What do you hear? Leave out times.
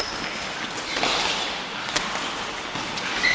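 Boxing gloves thudding on focus pads and gloves in repeated quick punches, mixed with short high squeaks of training shoes on a sports-hall floor.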